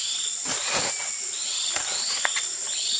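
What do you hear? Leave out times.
Outdoor countryside ambience.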